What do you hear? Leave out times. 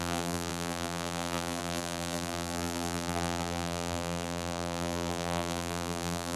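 Baltic Sea surf breaking and washing up a sandy beach.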